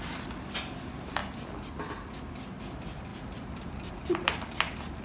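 Hand-held spray bottle giving a few short squirts to mist an owl: one about a second in, then two in quick succession near the end, over low room noise.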